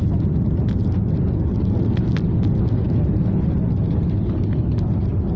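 Jet airliner cabin noise during the landing rollout: a steady, loud rumble of the engines and the wheels on the runway, with a few light clicks over it.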